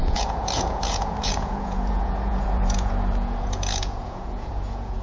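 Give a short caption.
A rag rubbing and scraping over the metal housing of a BMW N46 brake vacuum pump as it is wiped clean by hand, with a run of irregular short ratchety clicks. A steady low hum runs underneath.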